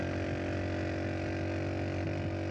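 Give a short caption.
Motorcycle engine running steadily under way, heard from the bike as it is ridden.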